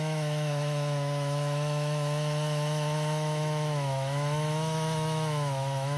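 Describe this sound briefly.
Vintage Poulan chainsaw with a ported and polished cylinder and custom exhaust. It gives a quick throttle blip that falls away.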